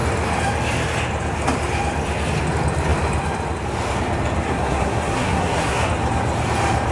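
Steady low drone of a fishing trawler's machinery in the fish-processing room below deck, with one faint click about one and a half seconds in.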